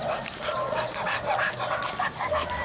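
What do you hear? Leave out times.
A dog whining and yelping over and over.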